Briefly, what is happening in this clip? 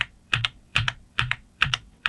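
YUNZII YZ87 gasket-mount mechanical keyboard with YUNZII Milk linear switches and PBT double-shot keycaps being typed on quickly.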